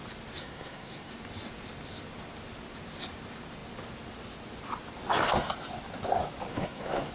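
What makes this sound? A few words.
scratching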